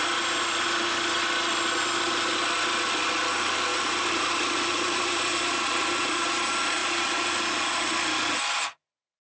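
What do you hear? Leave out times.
Bosch GST 18V-Li cordless jigsaw running steadily as it saws through a floorboard, its blade depth held to the board's thickness by a wooden offcut under the shoe.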